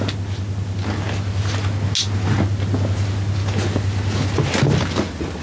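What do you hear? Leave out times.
Plastic side-release backpack buckle being cut with pliers.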